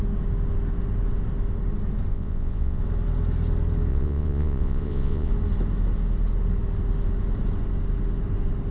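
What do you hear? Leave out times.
Steady engine and road rumble heard from inside a moving road vehicle, with a constant low hum.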